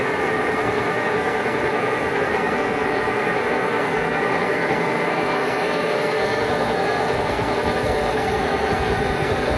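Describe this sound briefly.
Metal lathe running near its top speed on a variable-frequency drive, spinning an end mill in its chuck: a steady machine hum made of several tones.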